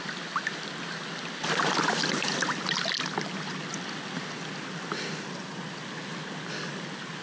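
Shallow stream water running steadily close to the microphone at the surface, with about a second and a half of splashing and dripping some one and a half seconds in as hands handle a rainbow trout in the water.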